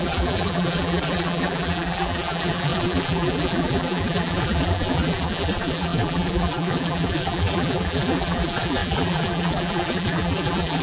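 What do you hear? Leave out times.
Rolls-Royce turbofan jet engine running steadily during a ground run: an even, unbroken rush of noise with a low hum beneath it.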